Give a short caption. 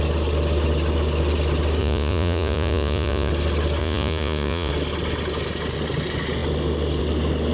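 MLW-built ALCO RSD-34 diesel-electric locomotive idling steadily, with a strong low hum.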